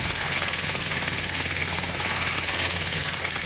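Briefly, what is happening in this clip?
Light helicopter running on the ground with its rotor turning: a steady engine-and-blade drone with a constant low hum.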